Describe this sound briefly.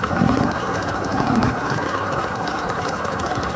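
Steady low mechanical hum, as of a small motor running.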